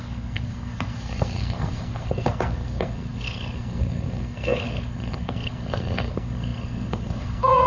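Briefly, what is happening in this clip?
Cat purring steadily, with a few short, high kitten mews.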